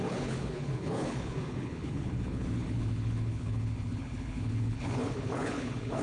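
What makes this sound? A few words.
motorcycle engine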